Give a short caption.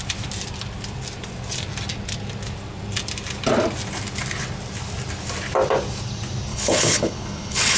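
Hands working EZ-Cool foam insulation during a van install: scattered taps, clicks and rustles.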